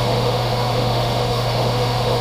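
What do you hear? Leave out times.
An electric motor running steadily, giving a low, even hum with a hiss over it.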